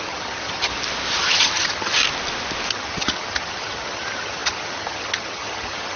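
Scattered light clicks and short rustles at irregular times, the loudest about one and a half seconds in, as an Alaskan malamute puppy pads on a concrete path and noses into the grass at its edge.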